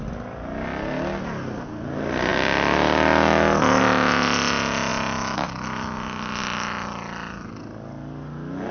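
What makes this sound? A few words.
motorcycle engine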